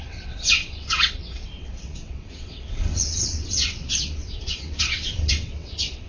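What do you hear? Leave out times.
Small songbirds chirping.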